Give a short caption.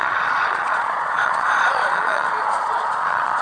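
Indistinct, distant voices over a steady outdoor background.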